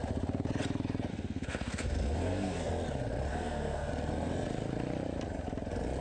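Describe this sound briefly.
Trail motorcycle engine running at low speed on a rough dirt track, its note rising and falling with the throttle.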